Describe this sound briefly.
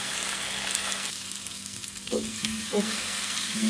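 A marinated seer fish steak sizzling in hot oil in a nonstick frying pan while it is turned with a spatula, a steady hiss throughout.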